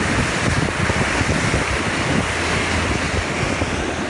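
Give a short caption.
A boat's bow wave rushing and hissing as the hull cuts through the sea, with wind buffeting the microphone in a low, uneven rumble.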